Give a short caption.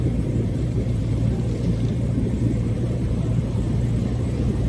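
Steady low rumble with a constant hum underneath and no distinct events.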